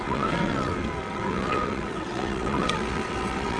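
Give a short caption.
The propane-fuelled engine of a 2016 Hyster H50XT forklift running as the truck drives and turns on pavement.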